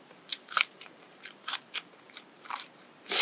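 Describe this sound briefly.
A person chewing grilled corn kernels: a string of short, wet crunches and mouth clicks.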